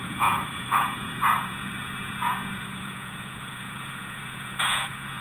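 HO-scale model steam locomotive chuffing: a few puffs about half a second apart that fade out after about two and a half seconds, over a steady low hum from the running train. One short hiss comes near the end.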